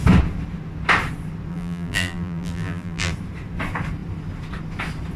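Sharp knocks and clinks of kitchen items being handled and set down, about one a second. The loudest is a dull thump about a third of a second in, and one clink about two seconds in rings briefly.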